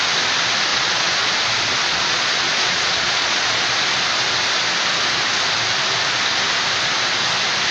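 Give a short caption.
Steady rain falling during a thunderstorm, an even hiss that does not change.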